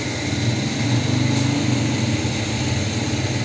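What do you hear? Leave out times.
Steady low drone of a running engine or motor, with an even hum and no clear changes.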